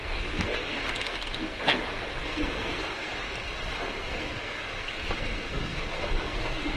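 Steady sloshing of sea water along a boat's hull, with a single sharp click a little over one and a half seconds in.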